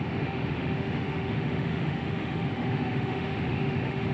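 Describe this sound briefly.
An engine running steadily at a constant speed, a low, even drone with a steady hum that does not rise or fall.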